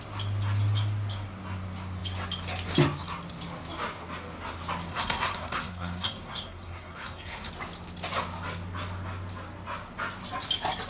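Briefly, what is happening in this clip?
Pit bull chasing a laser dot, panting, with many sharp clicks and scuffles of its movement throughout.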